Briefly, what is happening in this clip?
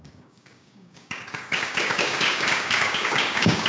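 An audience applauding.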